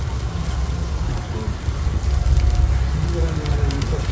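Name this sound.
cow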